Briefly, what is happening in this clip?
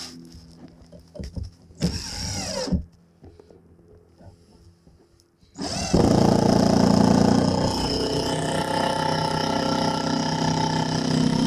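Power drill boring into a wooden two-by-four.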